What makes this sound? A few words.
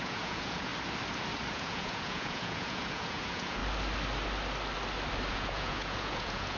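rain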